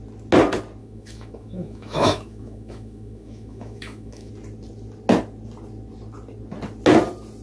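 Sharp knocks of a plastic sippy cup against a table or high-chair tray: a loud single knock about half a second in, softer ones a little later, and a quick run of loud knocks near the end.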